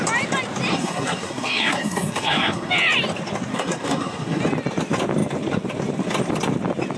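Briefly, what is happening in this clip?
Young children squealing and laughing on a bumpy ride, over the steady rumble and rattle of a tractor-pulled barrel train rolling across dirt.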